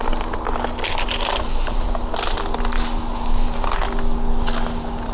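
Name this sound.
footsteps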